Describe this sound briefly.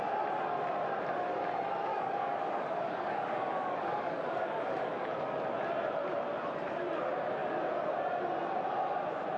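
Football stadium crowd noise: a steady mass of voices with a wavering, drawn-out chant running through it. Occasional sharp knocks of the ball being kicked cut through.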